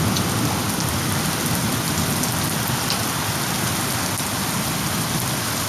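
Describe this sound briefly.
Thunderstorm: steady heavy rain, with rolling thunder rumbling low.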